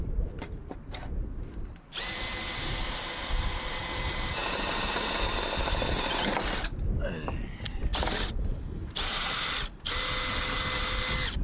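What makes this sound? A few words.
drill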